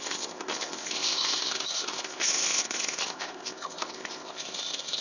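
A metal lock pick rake rubbed by hand against a sheet of sandpaper: a scratchy hiss of quick, uneven strokes, loudest a little after two seconds in. This is the final smoothing and polishing of the pick's rounded peaks.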